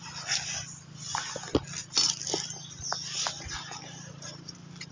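Dry leaf litter being disturbed: a handful of short, sharp crackles and rustles, the loudest about two seconds in.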